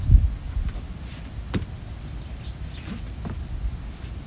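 A bare foot lands on the padded mats with one soft, low thud about a third of a second in, as a karate student finishes a kick. A few faint clicks and rustles follow, typical of her gi and feet moving through the rest of the combination.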